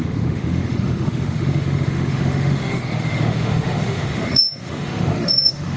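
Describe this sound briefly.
Engines of classic cars and motorcycles passing slowly in a line, a steady low engine hum.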